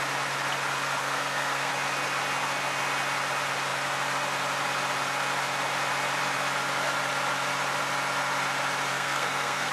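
Steady, unchanging hum and hiss of running machinery, with faint sloshing of water as a koi is held by hand in a tub.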